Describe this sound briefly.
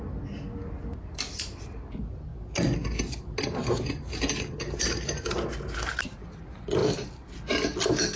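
Household items being handled and set down, with scattered small clicks and knocks.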